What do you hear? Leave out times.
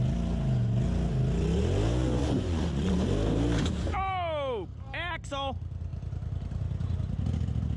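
Polaris RZR side-by-side engine revving up and down unevenly as the machine crawls over rocks.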